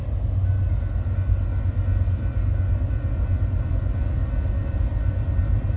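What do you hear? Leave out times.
Union Pacific diesel-electric freight locomotive approaching at the head of a container train, its engine giving a steady low rumble.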